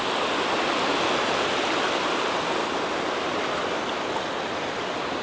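Small waves of shallow surf washing in around the wader's legs at the water's edge, a steady, even rush of water.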